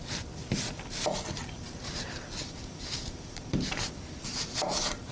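Sharp chef's knife slicing a whole onion crosswise into rings on a wooden cutting board: a run of separate strokes, each ending in a tap of the blade on the board.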